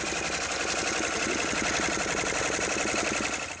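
Multi-needle embroidery machine stitching at a fast, steady rhythm of many stitches a second; it stops shortly before the end.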